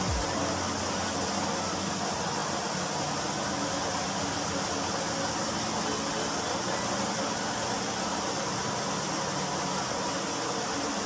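Steady hiss of pressurised water spraying in a fine jet from a small PVC pipe elbow inside a water cistern tank.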